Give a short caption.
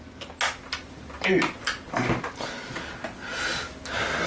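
Cables being handled on a tabletop: a few sharp clicks and some soft rustling.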